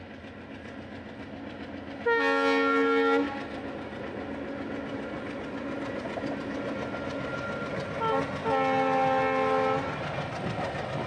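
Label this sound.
train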